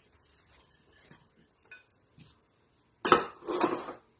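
Diced apple tipped from a ceramic bowl into a large ceramic salad bowl: a short clatter of pieces and bowl clinks about three seconds in, after a few faint clicks of bowls being handled.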